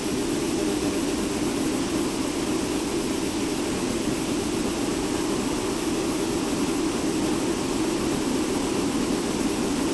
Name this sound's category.
Soundscapes > Nature